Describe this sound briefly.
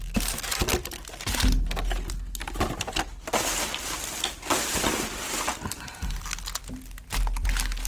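Plastic shrink wrap and foil trading-card packs crinkling and tearing as they are ripped open by hand, an irregular crackle throughout, with a few dull thumps of the box and packs against the table.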